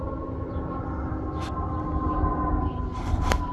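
A distant steady whine, siren-like, slowly falling in pitch over a low rumble, with a couple of short clicks.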